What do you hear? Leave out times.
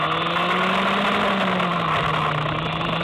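Go-kart engine heard onboard, climbing in pitch as the kart accelerates and falling away as it slows for the corners, several times over.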